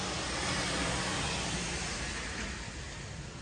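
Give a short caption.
A motor vehicle passing close by.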